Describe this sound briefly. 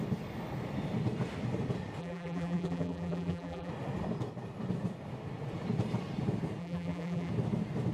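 A long container freight train rolling past close by, its wagons' wheels rumbling and clattering steadily over the track joints.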